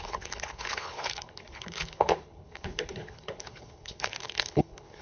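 Yu-Gi-Oh! booster box being opened and its foil booster packs handled: irregular crinkling and rustling of packaging with a few sharp clicks.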